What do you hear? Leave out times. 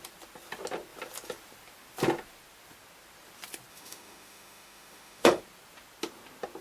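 Clear plastic blister tray and thin plastic bag crinkling and crackling as a figure is lifted out of its packaging, in irregular bursts with a few sharp single clicks.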